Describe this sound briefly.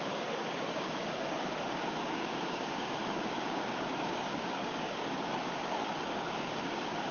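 A rocky stream running over small cascades and between boulders: steady, unbroken rushing water.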